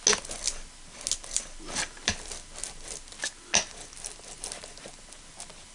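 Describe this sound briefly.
Hand brayer rolled back and forth over freshly glued paper collage to press down lumps.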